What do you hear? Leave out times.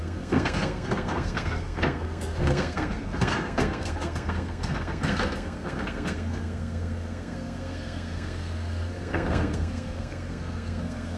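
Hyundai crawler excavator's diesel engine running steadily under load, with the bucket scraping and clanking through brick and concrete rubble.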